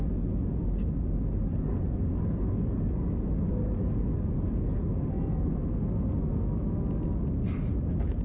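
Airbus A320-200 cabin noise heard from a passenger seat: a loud, steady low rumble of the IAE V2500 engines and airflow, with a couple of brief clicks about seven and a half seconds in.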